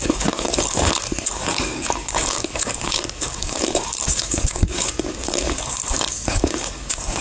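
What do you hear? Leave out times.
Close-miked chewing of a mouthful of Chinese loess clay: many irregular crunches.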